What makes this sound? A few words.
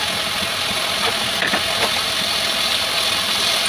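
spatula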